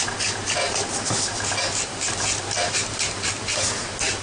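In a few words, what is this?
marker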